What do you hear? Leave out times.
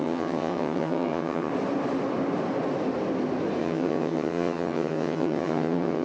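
Moscow Metro 81-717/714 train's traction motors whining on a station platform over steady wheel and rail rumble. The whine falls slowly in pitch as a train brakes into the station.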